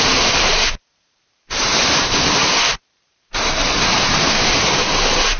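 Bristle scrub brush scrubbing in three separate strokes, a bright hissing scratch each lasting one to two seconds, with dead silence between them.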